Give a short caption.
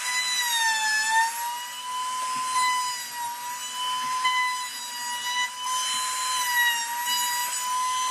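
Handheld router running continuously and cutting wood: a steady high motor whine whose pitch sags briefly several times as the bit takes load, with hissy cutting noise over it.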